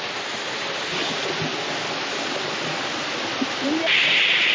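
Small waterfall cascading over rocks into a shallow forest stream: a steady rush of falling water that grows louder and hissier about four seconds in.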